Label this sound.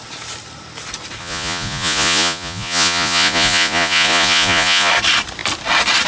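hand saw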